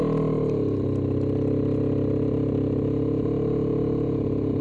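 Snowmobile engine running while being ridden; its note drops during the first second, then holds steady.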